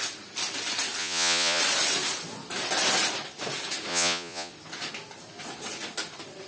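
Plastic carry bags and gift wrapping rustling and crinkling in irregular bursts as clothes are pulled out of them, busiest in the first half and again briefly near the end.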